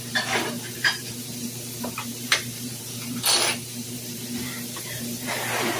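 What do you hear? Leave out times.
Dishes and cutlery clinking and clattering now and then in a kitchen, short sharp clinks scattered through, over a steady low hum.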